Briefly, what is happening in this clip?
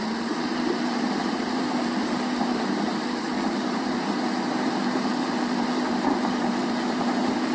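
Kobelco SK220 excavator's diesel engine and hydraulics running steadily while a Simex screening bucket works, sifting soil through its screen.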